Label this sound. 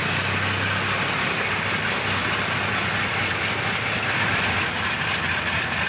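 aircraft engine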